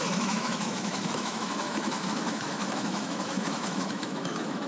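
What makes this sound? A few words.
miniature train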